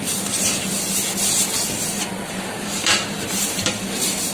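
Hand rubbing ghee over a metal baking tray to grease it: a soft swishing of repeated strokes of skin on metal. One sharp click about three seconds in.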